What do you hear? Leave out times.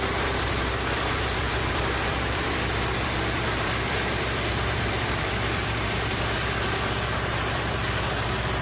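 Small crawler wheat harvester running steadily while harvesting, its engine humming together with the cutter and threshing and winnowing machinery.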